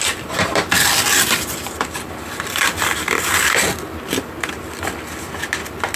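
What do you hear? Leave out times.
Clear plastic blister packaging and its cardboard backing crinkling and tearing as foam darts are pried out of their card, in irregular rustles with scattered sharp clicks.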